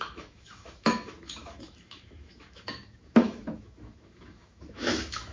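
Spoons clinking and scraping against small ceramic bowls while eating, with two sharper clinks about a second in and a little past the middle, and a longer scrape near the end.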